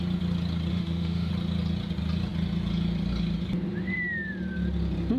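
Datsun 280ZX's L28E straight-six engine running steadily at low speed. About four seconds in, a brief high whistle-like tone falls in pitch.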